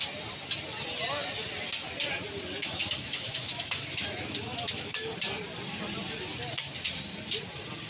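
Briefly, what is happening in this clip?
Cooking on an oiled flat steel griddle: frequent sharp, irregular clicks and scrapes from a spatula working the hot metal, over a steady low background rumble.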